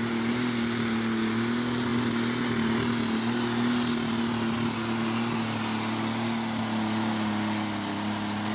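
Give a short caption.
Limited Super Stock pulling tractor's turbocharged diesel engine at full throttle under load, holding one steady, loud note through the run.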